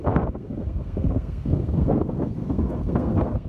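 Loud, gusty wind buffeting a phone's microphone.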